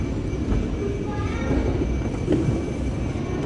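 Inclined moving walkway running with a steady low rumble, with a few light clicks and faint voices in the background.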